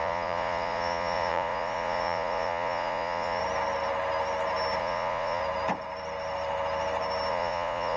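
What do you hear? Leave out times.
Rollback tow truck's hydraulic winch running steadily, a whine over the truck's engine drone, as it drags a Ford pickup up the tilted bed.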